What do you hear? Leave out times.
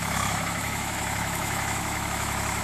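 Eicher 485 tractor's three-cylinder diesel engine running steadily as it drives a rotavator through a wet paddy field.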